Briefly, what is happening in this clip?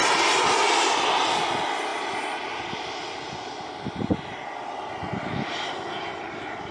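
Kingcat radio-controlled model jet taking off and passing.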